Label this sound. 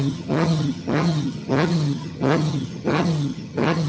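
motorcycle engine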